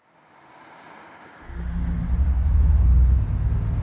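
A motorcycle engine rumbling as it rides up the street, coming in about one and a half seconds in and growing loud, loudest near three seconds, over street traffic noise.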